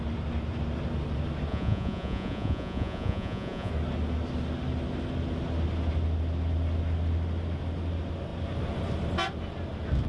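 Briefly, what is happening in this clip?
Motor vehicle traffic: a steady engine drone with road noise.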